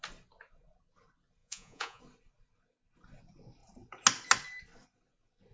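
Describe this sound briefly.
Scattered clicks and light knocks of multimeter test probes and their leads being picked up and touched to a laptop motherboard on a silicone repair mat.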